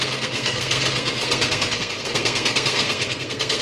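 A rapid, continuous rattle of sharp clicks, many per second. It starts suddenly and holds an even level without a break.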